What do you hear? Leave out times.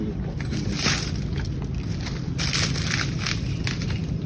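A wooden-handled digging tool jabbed into packed soil: two sharp strikes.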